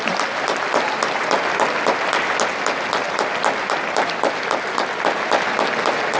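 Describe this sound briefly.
Audience applauding in a concert hall.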